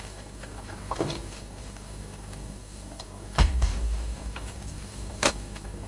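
Handling noise as an opened video recorder is turned over on a bench: a few light clicks, a heavy thump about halfway through as the machine is set down, then one sharp knock near the end.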